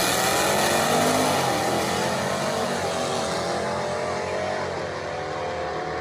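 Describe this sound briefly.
A drag-racing car accelerating hard away down the strip. Its engine pitch climbs and drops back several times, and the sound grows steadily fainter as the car pulls away.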